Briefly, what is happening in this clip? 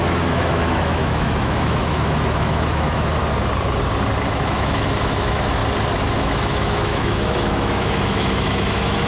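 Single-engine light aircraft's engine and propeller droning steadily in flight, heard from inside the cockpit over a constant rush of air, the pitch shifting slightly now and then.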